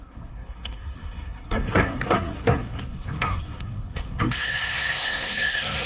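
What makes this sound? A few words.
angle grinder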